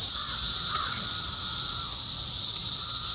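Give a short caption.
Loud chorus of 17-year periodical cicadas: a steady high-pitched drone from thousands of singing males, with a lower droning tone that wavers in and out.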